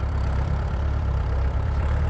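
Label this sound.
tractor engine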